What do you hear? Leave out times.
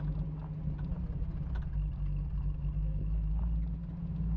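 Chevrolet Silverado pickup's engine running with a steady low drone while driving a gravel trail. Occasional sharp knocks and rattles come from the bumpy ground.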